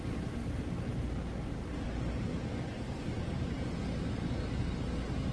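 Wind buffeting an outdoor microphone: a steady rushing noise with an uneven low rumble and no distinct events.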